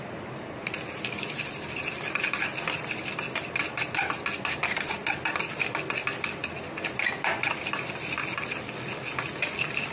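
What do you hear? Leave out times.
Eggs being beaten with a metal utensil in a steel bowl.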